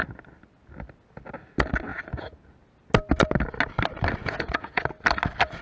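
Handling noise on a small action camera: rustling fabric and irregular knocks and taps against the microphone as it is moved about against a jacket and harness, sparse at first and much busier from about three seconds in.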